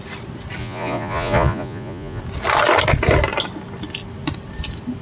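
Fishing reel being cranked, ratchety clicking from the reel as a hooked catch is wound in, with a louder rushing burst about two and a half seconds in.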